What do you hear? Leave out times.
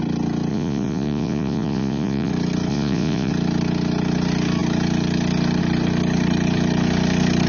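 Boat engine running steadily.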